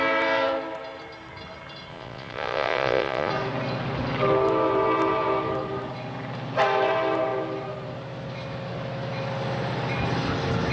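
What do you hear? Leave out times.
Amtrak F59PHI diesel locomotive sounding its air horn in three blasts as it approaches, each blast a chord of several notes.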